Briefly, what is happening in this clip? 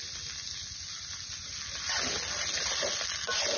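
Spice paste of ground poppy seed, mustard and green chilli sizzling in hot oil in a pan.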